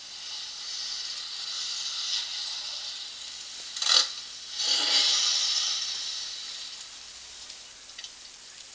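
Car noise effects played from a thin flexi-disc through a small vintage mono record player's single speaker: a hissing sound swells and fades, with a sharp burst about four seconds in and a louder hiss just after it.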